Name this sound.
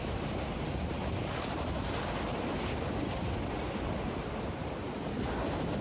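ocean waves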